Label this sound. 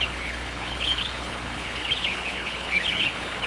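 bird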